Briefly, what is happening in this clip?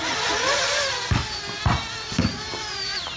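Parrot Bebop 2 quadcopter flying overhead, the whine of its four motors rising and falling in pitch as it speeds about in sport mode. Several short sharp clicks are heard over it.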